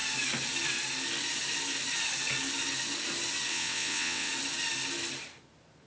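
LEGO Power Functions motors and gears running the banknote counter's feed rollers and conveyor belt, a steady whir that cuts off near the end.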